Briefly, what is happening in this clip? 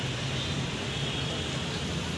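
Steady roadside background noise: a low, even traffic rumble from the road.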